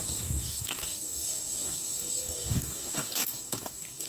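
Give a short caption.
Sharp clicks and clatter of a phone being handled.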